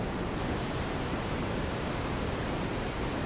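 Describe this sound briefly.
Steady, unchanging hiss of even noise, with no other sounds standing out.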